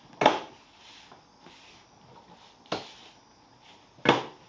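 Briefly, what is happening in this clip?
Irregular sharp clicks and knocks of hard plastic as a new defroster vent is handled and pressed into a Mazda RX-7 FD3S dashboard.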